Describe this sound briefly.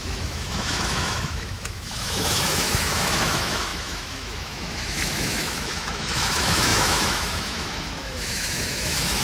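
Small waves breaking on a sandy beach and washing up the shore.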